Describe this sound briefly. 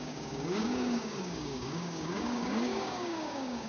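Ski-Doo 850 E-TEC two-stroke twin snowmobile engine running stationary and being revved again and again, each rev rising in pitch and falling back toward idle.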